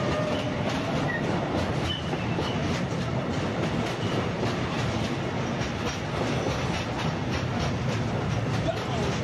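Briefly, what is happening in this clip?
Intermodal freight train of pocket wagons carrying semi-trailers rolling past, its wheels clattering steadily over the rail joints. Wavering high wheel squeals come and go over the run, most of them in the first two-thirds.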